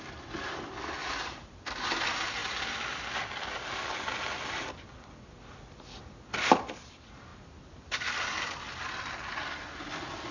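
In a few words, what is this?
snow shovel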